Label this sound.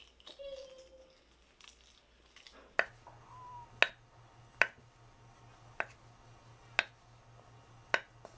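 taps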